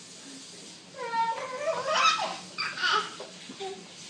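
A baby babbling and laughing in a few short, high-pitched vocal bouts, starting about a second in and stopping shortly before the end.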